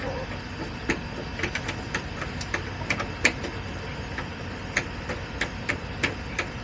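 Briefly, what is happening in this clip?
Backyard chicken coop ambience: many small sharp ticks and taps scattered over a steady low rumble.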